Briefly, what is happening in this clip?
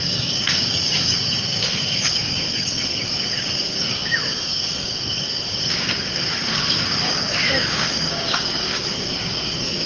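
A steady, high-pitched chorus of insects, with a few faint bird chirps.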